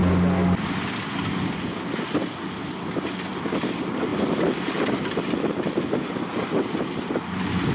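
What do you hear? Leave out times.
Kubota rice combine harvester running as it cuts rice.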